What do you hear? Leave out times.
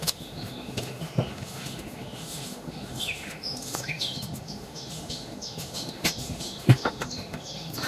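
Felt-tip marker writing on paper.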